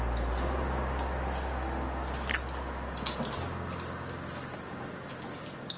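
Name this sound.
chopsticks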